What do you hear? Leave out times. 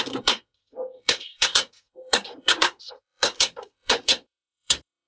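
Small magnetic balls snapping together.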